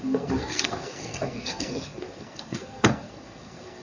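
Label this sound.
clicking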